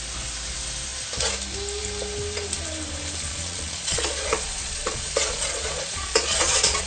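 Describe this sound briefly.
Prawns and onions frying in hot oil in a pot, sizzling steadily while a spatula stirs and scrapes against the pan.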